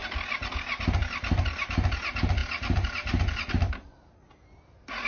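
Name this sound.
motorcycle engine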